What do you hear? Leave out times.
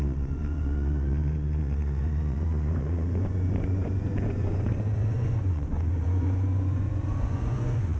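A 2008 Kawasaki Z750's inline-four engine running while riding, its pitch climbing as it accelerates several times and falling as it eases off.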